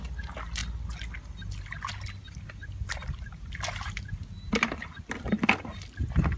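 Hands and feet splashing and sloshing in shallow muddy water, a string of small irregular splashes that grows louder with heavier sloshing thuds in the last couple of seconds as he wades through the mud.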